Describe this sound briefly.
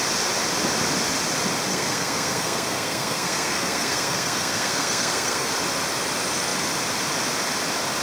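Heavy rain from a thunderstorm downpour falling steadily, an even hiss.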